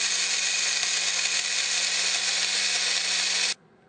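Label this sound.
blender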